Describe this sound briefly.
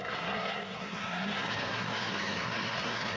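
Tata lorry's diesel engine running.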